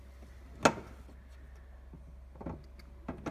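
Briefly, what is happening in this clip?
Clicks and knocks of the steam cleaner's plastic accessories box being set into its seat on the driving handle and fastened there.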